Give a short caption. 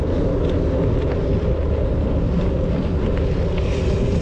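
Wind buffeting the microphone of a camera on a moving mountain bike, over a steady low rumble of knobby tyres rolling on a dirt and gravel forest road.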